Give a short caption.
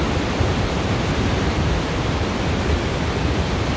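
Steady rushing of a mountain river below a suspension bridge, a constant roar of water with no pauses.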